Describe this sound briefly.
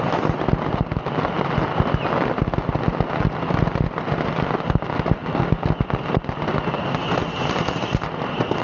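Beehive fireworks: a barrage of bottle rockets and firecrackers fired into the crowd. It makes a dense, unbroken crackle of rapid bangs.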